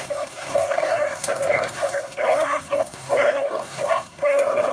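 A pack of beagles baying on a rabbit's trail, several hound voices overlapping in short, repeated cries.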